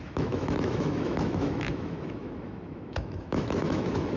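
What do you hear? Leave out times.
Aerial firework shells bursting in a display.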